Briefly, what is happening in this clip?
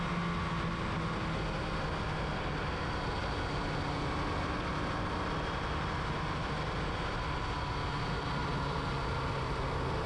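Carbureted Yamaha YZF-R1's inline-four engine running under way at moderate revs, with a steady rushing noise underneath. The engine note sags slowly.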